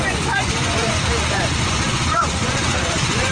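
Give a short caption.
Go-kart engines running with a steady low drone, with people's voices chattering over it.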